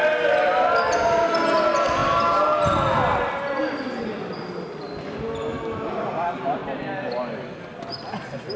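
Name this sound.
group shouting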